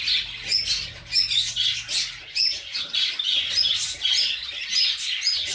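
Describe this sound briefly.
Fantail pigeons cooing in a few short runs of low coos.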